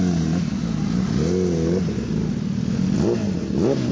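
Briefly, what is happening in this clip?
Kawasaki Ninja sport bike engine revved again and again in quick throttle blips, its pitch jumping up and falling back.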